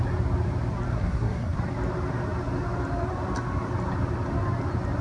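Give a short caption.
Steady low rumble of a bicycle ride along a wet paved trail: wind and tyre noise.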